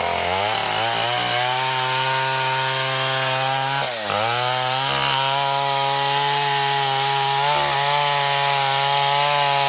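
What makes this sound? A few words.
chainsaw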